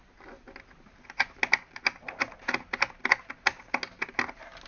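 Sharp, irregular plastic clicks and taps from a speaker's binding-post terminal, as speaker wire is pushed in and the plastic terminal knob is turned and tightened by hand. The clicks start about one and a half seconds in and come about three or four a second.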